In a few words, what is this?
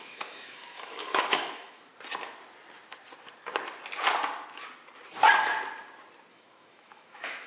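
plastic packaging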